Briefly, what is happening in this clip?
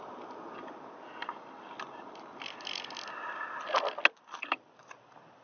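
Steady rolling noise of tyres on asphalt during a ride.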